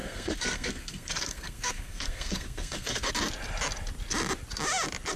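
Irregular clicks and knocks of fishing gear being handled on a plastic kayak deck, as a rod-holder mount is adjusted and a rod is set in its holder. A brief rising squeak comes near the end.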